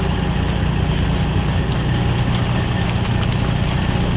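A diesel semi truck idling with a steady low hum, with a few faint scattered clicks of cattle hooves stepping on the frozen lot.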